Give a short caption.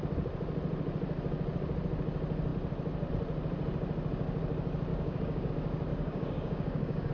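Yamaha XMAX scooter's single-cylinder engine running at a steady pitch while riding, over a steady rush of noise.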